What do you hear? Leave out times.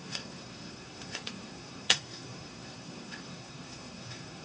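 Scattered light clicks and taps from hands handling paper, ribbon and glue at a craft table, about nine at uneven spacing.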